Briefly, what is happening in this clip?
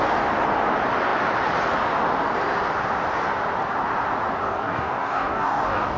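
Road traffic of heavy lorries and cars passing on a dual carriageway.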